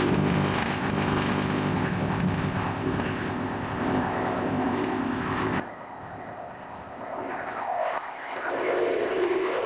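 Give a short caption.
Jet noise from an F-22 Raptor's twin Pratt & Whitney F119 turbofans as it flies past and climbs, a loud steady roar.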